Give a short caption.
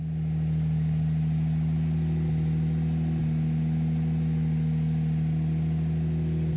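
BMW N54 3.0-litre twin-turbo inline-six running steadily, its note shifting a few times.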